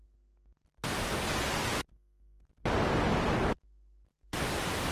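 White noise from a Eurorack noise module's white-noise output: an even, full-range hiss, bright right up through the highs. It comes in three bursts of about a second each, switched on and off with short silences between them, starting about a second in.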